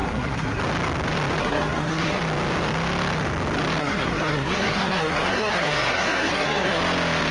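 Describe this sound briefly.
Dirt bike engine running and changing revs as it is ridden along a trail, heard through a helmet-mounted camera with wind rush over the microphone; loud throughout.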